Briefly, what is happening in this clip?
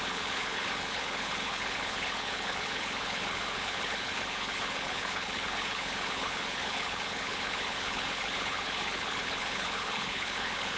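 2010 Toyota Camry's 3.5-litre V6 (2GR-FE) idling steadily with the hood open, a few minutes after a cold start. The engine has about 87,800 miles on it, and the owner takes its sound as normal.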